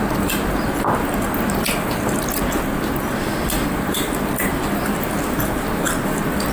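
A couple of knocks of a ceramic bowl set down on the table at the start, with another knock a second later, then soft, wet mouth sounds and small clicks of someone chewing rice and fermented fish eaten by hand.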